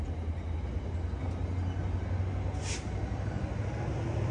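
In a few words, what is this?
passenger train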